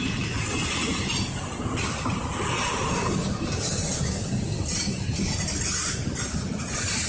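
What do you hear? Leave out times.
A freight train's cars rolling past steadily, steel wheels rumbling and clattering on the rails. Thin high metallic squealing from the wheels runs over it.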